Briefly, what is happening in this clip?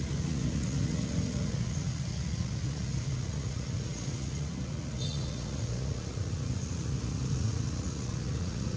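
Steady outdoor background noise.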